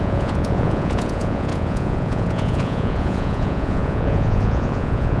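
Outdoor city street ambience: a steady low rumble with many light, scattered clicks.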